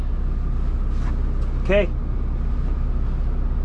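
A semi-truck's diesel engine idling, heard from inside the cab as a steady low hum.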